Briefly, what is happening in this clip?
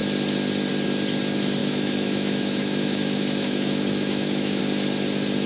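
Steady machine-like hum made of several low tones, with a thin high tone and a constant hiss over it; it does not change at all.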